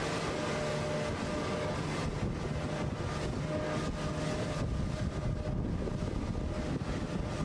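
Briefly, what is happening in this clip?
Wind buffeting the microphone over the steady drone of a boat engine, with choppy water around the hull.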